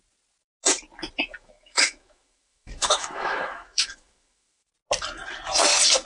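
Wide potato-starch noodles being slurped from a spicy broth: a few short, sharp sucking slurps, then a longer slurp, then a long run of slurping and wet mouth sounds from about four and a half seconds in.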